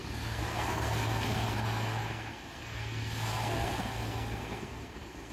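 Small sea waves washing onto the beach, two swells of surf about a second and a half and three and a half seconds in, over a steady low hum.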